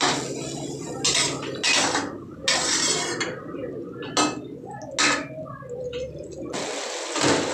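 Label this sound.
spatula on wok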